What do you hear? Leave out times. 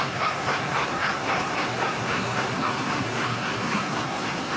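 Model railway trains running on the layout's tracks: a continuous hiss of wheels and motors with rapid, even clicking of wheels over the rail joints.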